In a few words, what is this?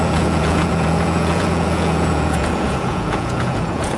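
diesel engine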